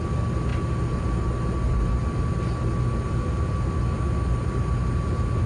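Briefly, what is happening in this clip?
Running noise inside an E257 series 0 limited express electric train car, picked up through the window glass.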